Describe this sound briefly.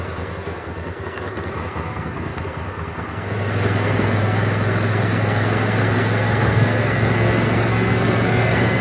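2017 Honda Africa Twin's parallel-twin engine running under way.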